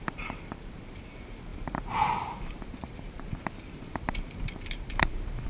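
Scattered sharp snaps of airsoft gunfire, a dozen or so irregular clicks, the loudest about five seconds in. A short rushing noise comes about one and a half seconds in.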